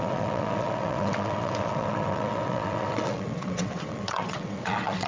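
A steady hum with several held tones that cuts off about three seconds in. It is followed by paper rustling and crinkling as the pages of a printed manual are turned and tissue paper is handled.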